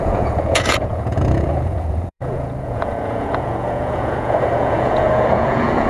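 Mitsubishi L200 pickup's engine running steadily under load as it climbs a steep muddy slope, with a short hiss about a second in. The sound drops out for a moment a little over two seconds in, then the steady engine hum resumes.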